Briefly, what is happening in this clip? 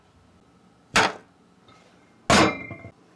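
Food sizzling in hot oil in a frying pan as it is stirred.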